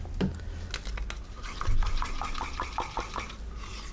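Acrylic pouring paint being stirred in a small plastic cup to work in a little added silicone: soft wet scraping with small squeaky clicks, and a dull thump about two seconds in.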